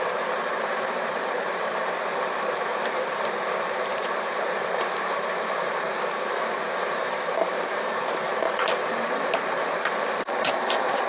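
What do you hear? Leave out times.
A steady machine hum in the background, with a few sharp knocks and clatters as wooden blocks and a glue bottle are handled on the workbench.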